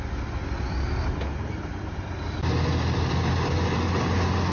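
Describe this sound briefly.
Heavy diesel engines of a crawler bulldozer and a Shacman dump truck running under load.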